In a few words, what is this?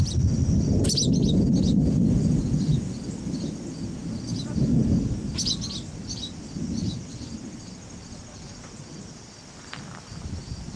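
thunder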